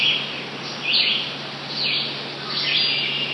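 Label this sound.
bird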